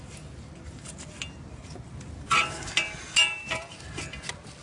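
Scattered light clicks and knocks of engine-bay parts handled by hand while the engine shroud is worked loose, with two louder sharp clinks a little past halfway, the second the loudest.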